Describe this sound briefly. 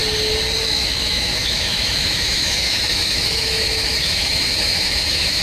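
Forest lagoon ambience: a steady high insect drone over a low rumble.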